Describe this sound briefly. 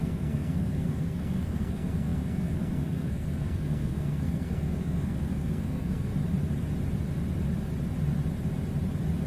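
Air conditioner running: a steady low hum and rumble with a faint hiss of air, unchanging throughout.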